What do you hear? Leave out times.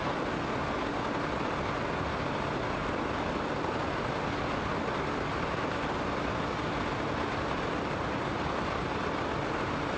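Motor and propeller of a foam RC airplane in steady cruise, picked up by its onboard camera: a loud, even rushing noise with a steady hum at constant pitch.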